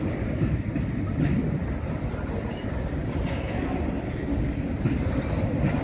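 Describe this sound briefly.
Intermodal freight train cars rolling past close by at steady speed: a continuous low rumble of steel wheels on rail, with clicks as the wheels cross rail joints.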